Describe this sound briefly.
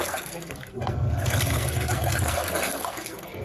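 Panasonic NA-F140B6 top-loading washing machine agitating a full tub of water in its tub-cleaning cycle.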